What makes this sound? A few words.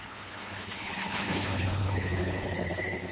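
car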